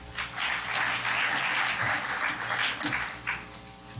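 Audience applauding, dying away about three and a half seconds in.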